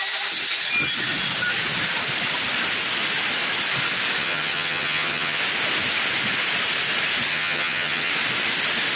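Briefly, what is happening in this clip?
Handheld electric circular saw starting with a rising whine.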